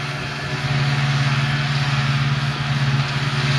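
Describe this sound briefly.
Self-propelled forage harvester chopping rye, with a John Deere tractor pulling trailers alongside it. Their diesel engines drone steadily under load and grow louder as the machines come closer.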